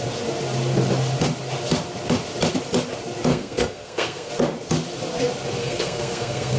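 Heavy knife chopping into a large red grouper's head on a plastic cutting board: about a dozen sharp strikes at uneven intervals, petering out about four and a half seconds in.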